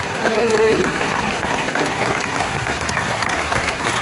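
Football stadium crowd applauding, many hands clapping at once, with a brief falling shout near the start.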